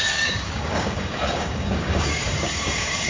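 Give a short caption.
Freight train's gondola cars rolling slowly past, steel wheels squealing against the rail in a steady high tone over a low rumble of wheels on track.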